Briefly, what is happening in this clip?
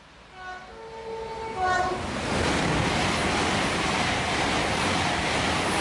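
GWR Class 800 train sounds a short two-tone horn as it approaches.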